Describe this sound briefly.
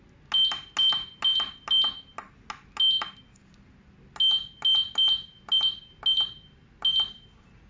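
MD666 teeth whitening lamp's control panel beeping as its buttons are pressed to set the timer.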